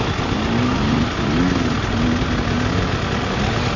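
Dirt bike engines running, with the engine note rising and falling again and again as the throttle is worked.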